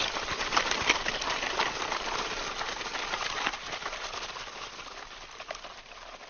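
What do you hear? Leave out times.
Gravel being dragged.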